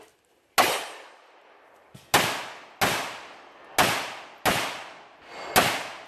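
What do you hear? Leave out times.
Seven pistol shots fired from a kneeling position.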